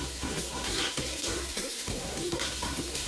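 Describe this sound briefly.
Metal spatula stirring and scraping ground pork, garlic, onion and tomato around a wok, with many short scrapes and clicks of metal on the pan, over a light frying sizzle.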